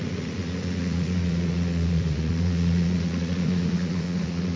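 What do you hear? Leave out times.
Kubota DC-105X combine harvester's diesel engine running steadily as it harvests rice.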